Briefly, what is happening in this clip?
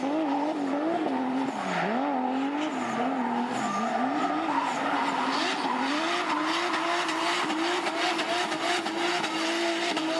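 Drift car sliding sideways with its tyres squealing and skidding, while the engine revs climb and drop again and again as the throttle is worked through the drift.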